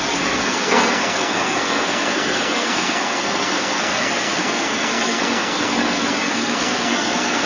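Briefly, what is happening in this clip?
Several robot vacuum cleaners running together on a tile floor, a steady whir of their suction motors and brushes.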